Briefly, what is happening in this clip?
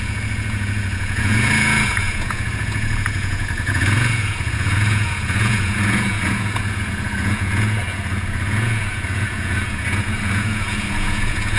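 ATV engine running under way over rough, muddy ground, its pitch rising and falling repeatedly with the throttle.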